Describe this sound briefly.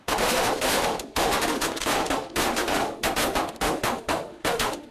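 Flock of Canada geese honking.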